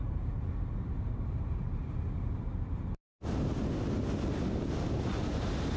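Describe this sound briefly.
Steady wind and road noise from a car driving at speed.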